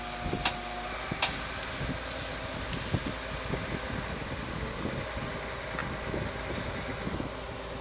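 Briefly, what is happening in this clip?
Truck engine running steadily at idle, a continuous low hum.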